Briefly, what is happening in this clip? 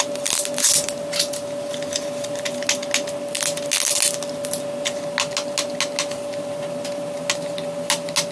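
Plastic gachapon capsule being twisted open and the wrapped toy inside handled: scattered light plastic clicks and taps with crinkling of plastic wrapping.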